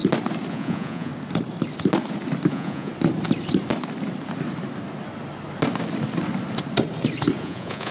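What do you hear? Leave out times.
Aerial fireworks shells bursting overhead.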